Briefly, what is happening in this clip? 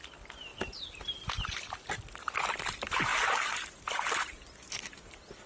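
Wet mud and shallow water sloshing and squelching in irregular bursts as a person works barefoot in a drained muddy field.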